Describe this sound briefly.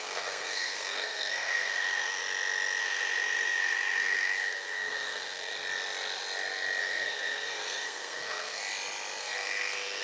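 Electric dog-grooming clippers running with a steady high whine while shaving down a standard poodle's coat.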